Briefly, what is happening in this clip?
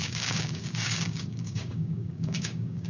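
Foil trading-card pack wrappers crinkling and tearing as packs are handled and opened, in irregular crackly bursts, over a steady low hum.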